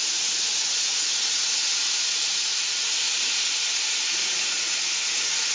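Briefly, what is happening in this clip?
6000 W fiber laser cutter slicing through 25 mm aluminium plate: a steady hiss of high-pressure assist gas jetting from the cutting nozzle into the kerf.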